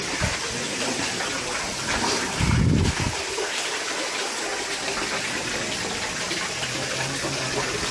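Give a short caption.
Water running from a temple purification fountain's bronze dragon-spouted basin and splashing steadily into the stone troughs below.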